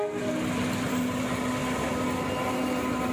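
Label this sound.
train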